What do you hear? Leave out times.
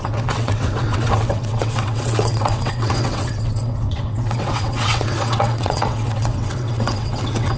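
Scattered light clicks and taps of the plastic gearbox housing and rubber skin of a Big Mouth Billy Bass singing fish being handled and pressed back together, over a low steady hum.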